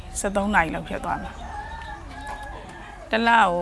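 A rooster crowing faintly, one long drawn-out call in a gap between a woman's words, starting about a second in.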